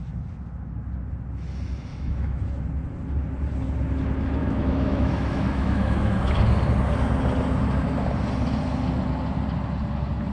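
A motor passing by: a low engine rumble swells over several seconds to its loudest about six and a half seconds in, then fades away.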